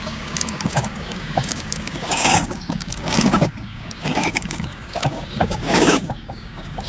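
Fingers rubbing and scraping on a GoPro's cracked protective lens cover right at the camera, handling noise in a series of short scrapes about a second apart.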